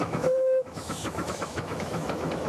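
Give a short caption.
Miniature steam locomotive approaching and passing with its train, its chuffing and the clatter of wheels on the rails growing steadily louder.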